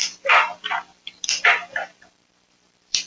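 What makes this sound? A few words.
clicks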